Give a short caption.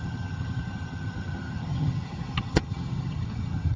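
Car tyre creeping over stainless steel cups.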